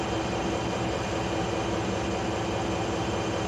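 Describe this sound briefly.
Diesel generator engine running steadily at constant speed: a loud, even drone with several fixed tones that does not rise or fall.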